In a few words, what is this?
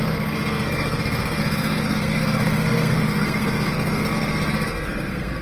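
engine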